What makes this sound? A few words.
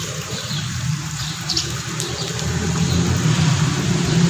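rain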